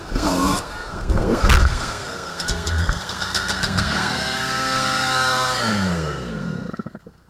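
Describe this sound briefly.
Two-stroke Suzuki RM motocross bike engine revving.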